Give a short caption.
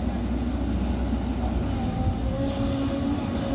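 JCB tracked excavator's diesel engine and hydraulics running steadily with a droning whine as it digs and lifts sand.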